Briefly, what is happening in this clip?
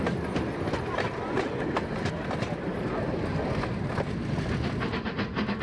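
Miniature steam train with open passenger cars running along narrow-gauge track, its wheels clattering steadily on the rails.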